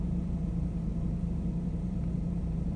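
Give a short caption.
Steady low rumble of a car cabin with a constant hum.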